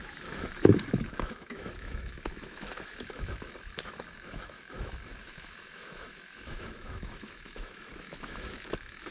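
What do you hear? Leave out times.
Mountain bike on a dirt trail: tyres rolling and frame and chain clattering.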